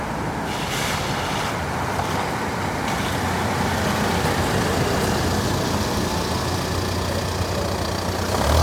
Diegem, Machelen, Belgium - Creaky fence and tree duet
Outside an abandoned factory, walking on the street, I heard a creaking sound. The sound was being produced in a place where a steel fence and a young tree have become tangled together. When the wind passes through, the tree and the fence rub against each other and the friction produces a particular sound. Close by, there is a railway track; a train enters the recording at some point and you can hear its horn. Also, the derelict factory which is near to the creaky tree is visited very regularly by folks who want to dump old stuff; you can hear their cars passing close by, and quite fast too. Finally, the abandoned factory is itself very creaky and sonorous, and so the sounds of it rattling in the wind are also present here. To make this recording, I strapped the EDIROL R-09 very close to the place where the creaking sound was happening, using cable ties. I then left it there for a while to document the sonic situation.
Vlaams-Brabant, Vlaams Gewest, België - Belgique - Belgien